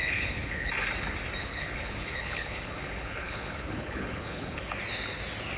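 Outdoor woodland ambience: a steady background hiss with a few faint chirps, then two short falling whistled calls near the end.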